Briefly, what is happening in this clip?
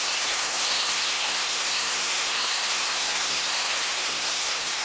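Potato sticks shallow-frying in oil in a nonstick pan: a steady sizzle with a few faint crackles.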